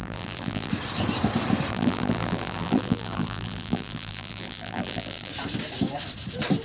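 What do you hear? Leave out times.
Hand sanding of a stripped Kawasaki Ninja motorcycle fuel tank: a sanding pad scraping back and forth over the steel to take off burnt paint and putty residue.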